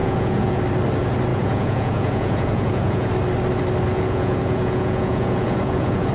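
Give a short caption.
Semi truck's diesel engine and road noise heard from inside the cab while cruising at highway speed: a steady, even drone with a faint constant hum above it.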